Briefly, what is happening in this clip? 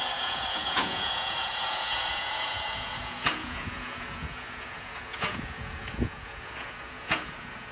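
Steam tank locomotive SJ 1916 standing with steam up.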